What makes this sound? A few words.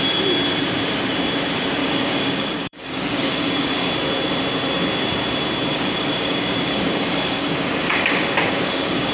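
machinery hum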